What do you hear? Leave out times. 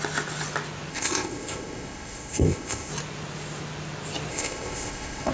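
Light plastic clicks and taps from a wireless charger's housing pieces being handled and pulled apart, coming irregularly.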